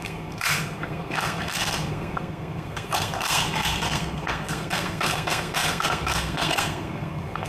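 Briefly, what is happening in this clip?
Hard plastic candy-toy wheel capsules handled and pried open: sharp plastic clicks and snaps between stretches of scraping and rattling, with the candy-coated chocolates shifting inside the clear shells.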